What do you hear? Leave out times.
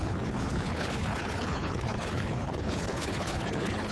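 Ford F-250 pickup engine revving as the truck spins donuts in snow.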